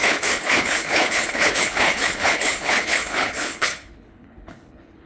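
Pull-cord hand food chopper being worked in quick pulls, a rasping whirr of the spinning blades about two and a half times a second, chopping green chillies. It stops about three and a half seconds in.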